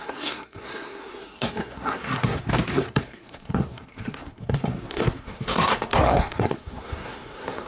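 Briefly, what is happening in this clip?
Knife slicing packing tape on a large cardboard box.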